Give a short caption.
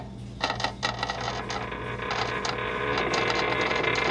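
Irregular clicks and creaks of a metal folding chair taking a man's weight as he climbs onto it and reaches up to a ceiling light.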